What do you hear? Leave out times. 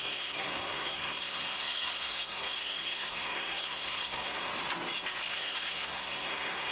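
Angle grinder trimming a cow's hoof, running continuously with a steady high whine and a grinding rasp, its pitch repeatedly sagging and recovering as the disc bites into the hoof horn.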